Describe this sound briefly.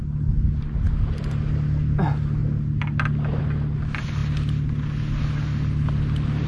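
Steady low hum of an idling engine, with a few faint clicks over it.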